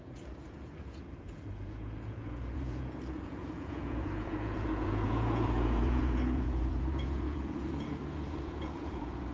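A motor vehicle passing on the road: its low engine rumble and tyre noise build to a peak about five to six seconds in, then fade away.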